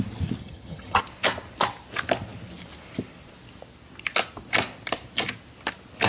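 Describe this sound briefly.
Hand-kneaded slime being folded and pressed, giving many sharp, irregular clicks and pops as air pockets in it burst.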